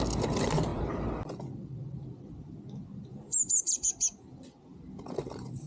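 Blue tit calling: a quick run of about five thin, high chirps a little past the middle. Before that, a rustling noise fades out over the first second and a half.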